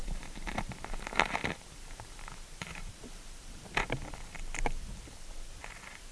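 Handling noise from a camera in a waterproof housing moved underwater: a run of short scrapes and clicks, loudest about four to five seconds in, over a low, steady rumble.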